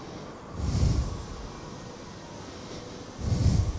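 Two breaths blowing onto the microphone, about a second in and again near the end, over a steady low background hum.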